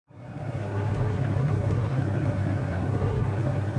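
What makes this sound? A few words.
vehicle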